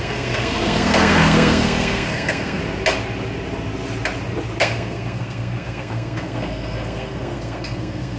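Shop room tone with a steady low hum. A passing vehicle swells and fades about half a second in, and a couple of sharp clicks follow a few seconds later.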